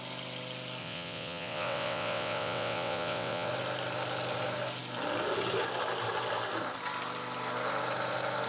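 Hand-held stick blender running steadily in a metal jug of cold-process soap batter, blending in Cambrian blue clay; the motor cuts off sharply near the end.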